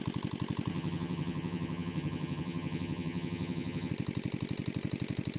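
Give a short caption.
Small engine-driven water pump running steadily with a rapid, even firing beat, pumping water out of a pond through its hoses.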